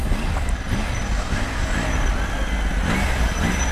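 Triumph Tiger 900's three-cylinder engine running as the motorcycle slows and is shifted down from sixth to first gear, with wind rushing over the microphone.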